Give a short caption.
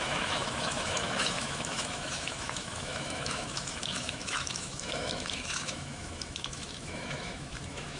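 Mandarin orange juice, squeezed by hand through a mesh strainer, trickling and dripping faintly into a stainless skillet of juice, with a few small clicks and taps.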